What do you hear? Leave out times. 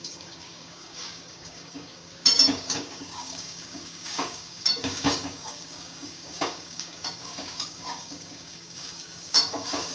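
Flat steel spatula scraping and knocking against a stainless steel kadai while stirring and tossing fried rice. The strokes come in irregular runs of clatter with short pauses between.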